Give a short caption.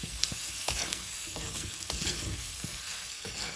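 Steel spatula stirring and scraping pork pieces frying in oil in a steel kadai, with a steady sizzle and frequent short metal-on-metal scrapes and clinks.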